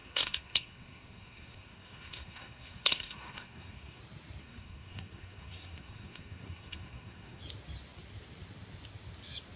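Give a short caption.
A few brief sharp clicks and pops in small clusters.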